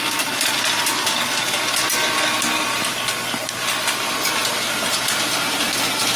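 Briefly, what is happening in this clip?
HO-scale model trams running on the layout: small electric motors whirring.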